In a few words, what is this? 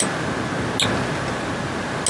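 computer keyboard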